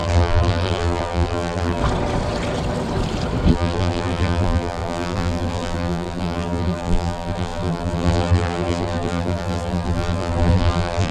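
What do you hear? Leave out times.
A boat's outboard motor running steadily, with an even rush of noise over its hum.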